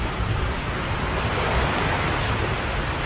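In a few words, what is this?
ocean waves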